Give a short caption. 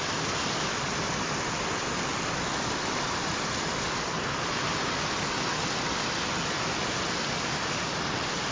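Shallow river water rushing over a line of rocks and through a riffle: a steady, even rush with no breaks.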